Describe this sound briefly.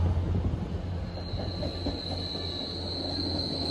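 MBTA commuter rail diesel locomotive passing close by.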